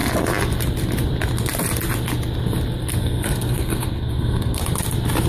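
Foil wrapper of a baseball card pack crinkling as the pack is opened and handled, in short crackles at irregular intervals, the loudest about one and a half seconds in.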